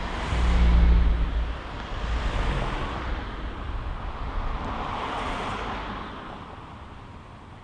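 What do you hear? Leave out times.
Street traffic.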